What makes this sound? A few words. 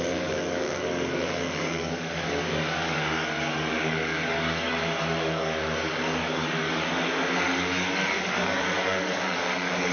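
motorcycle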